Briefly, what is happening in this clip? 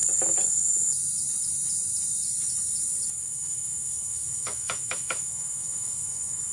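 Insects keep up a steady, high-pitched trill.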